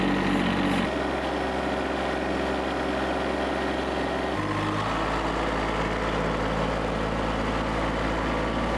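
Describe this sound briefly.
Motor-vehicle engines running across several edited shots.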